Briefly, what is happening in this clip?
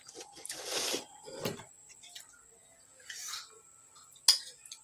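Chewing and mouth sounds of a person eating a spiced chickpea dish (kelichana), in short scattered bursts, with a few sharp clicks of a spoon against a plate.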